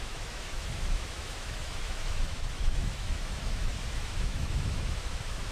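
Wind buffeting the microphone outdoors: a loud, steady rushing hiss with uneven low rumbling gusts.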